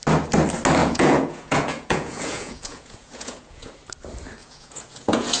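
A gloved fist knocking on a wooden frame, about six sharp knocks in quick succession in the first two seconds, then softer handling sounds and one more knock near the end.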